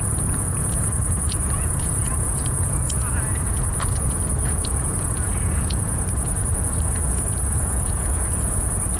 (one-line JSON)
{"title": "Tempelhofer Feld, Berlin - bird sanctuary, crickets", "date": "2012-07-08 20:35:00", "description": "crickets in the meadows, beetween the two runways, the area has been a bird sanctuary for a while, even when the airport was in operation. nowadays, people seem to respect it.\n(SD702 DPA4060)", "latitude": "52.47", "longitude": "13.41", "altitude": "43", "timezone": "Europe/Berlin"}